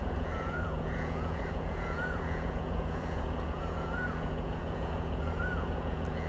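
A steady low engine drone, with a bird repeating a short whistled call that rises and falls, every couple of seconds.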